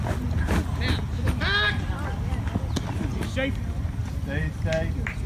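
Mostly voices: scattered shouts and calls from players and spectators, with one long drawn-out shout about one and a half seconds in and a voice calling "stay, stay" near the end, over a steady low rumble.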